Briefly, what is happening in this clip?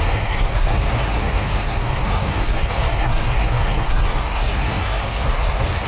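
Steady outdoor background noise: an even hiss with a low rumble and no distinct event.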